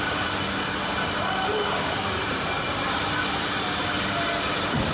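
Four-head horizontal band resaw running as a slab feeds through: a steady, dense noise of band saws cutting wood and the feed conveyor, over a low steady hum, with a single thump about five seconds in.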